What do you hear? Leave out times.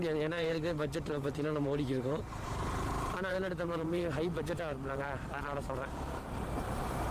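Sport motorcycle cruising at a steady moderate speed, a continuous engine rumble mixed with wind and road noise.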